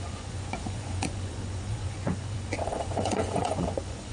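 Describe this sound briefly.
Scattered light clicks and knocks of a food chopper's plastic housing and parts being handled while the casing is open.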